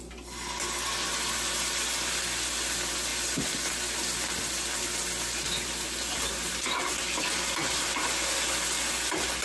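Ground-beef taco meat sizzling steadily in a frying pan as tomato sauce goes in; the sizzle comes up about half a second in. From about 7 s in, a metal fork clicks and scrapes against the pan as the meat is stirred.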